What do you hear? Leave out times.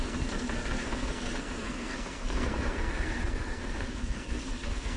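Mountain bike riding a dirt trail: wind rushing over the camera microphone, with the tyres rolling and the bike rattling over roots and rocks.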